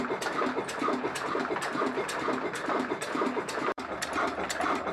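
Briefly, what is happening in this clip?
Old Ruston Hornsby single-cylinder diesel engine running steadily, with a fast, even knocking beat from each stroke.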